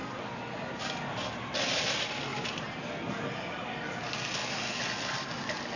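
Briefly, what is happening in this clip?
Drink-making clatter at a coffee counter: sharp clicks and knocks of cups and equipment.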